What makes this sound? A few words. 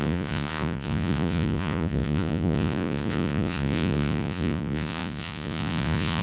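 skiing wind noise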